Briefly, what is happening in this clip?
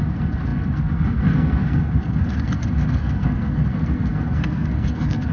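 A dwarf hamster nibbling a cabbage leaf: faint, crisp chewing clicks over a steady low rumble.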